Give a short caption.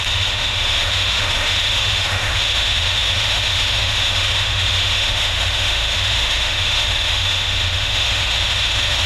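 Steady road and engine noise of a car driving, picked up inside the car by a dashcam.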